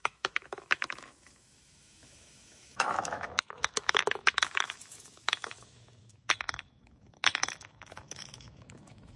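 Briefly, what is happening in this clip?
Glass bottles tumbling down stone steps and smashing, with glass shards clinking and skittering across the stairs.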